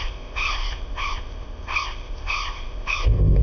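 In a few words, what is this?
jay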